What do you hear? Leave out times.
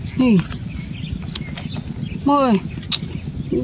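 A woman's brief vocal sounds, three short calls falling in pitch, over scattered light clicks of giant land snail shells knocking together as they are scooped up by gloved hands.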